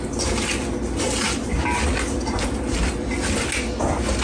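Tongs tossing curtido, wet shredded cabbage slaw in vinegar, in a stainless steel mixing bowl: faint rustling of the slaw with a few light clicks of the tongs against the metal bowl, the sharpest about four seconds in.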